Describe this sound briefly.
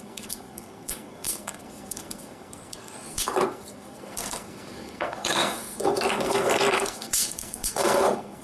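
Small clicks and snaps of hard 3D-printed plastic parts being handled, with support material picked and broken off by hand.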